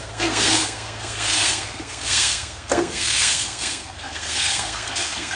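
Long grass broom sweeping a packed-earth yard: swishing strokes, about one a second.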